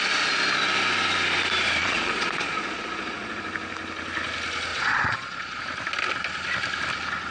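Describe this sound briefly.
ATV engine running under load and revving.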